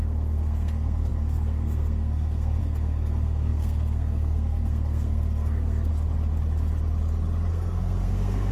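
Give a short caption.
Cessna 172S's four-cylinder Lycoming IO-360 engine and propeller, heard from inside the cabin.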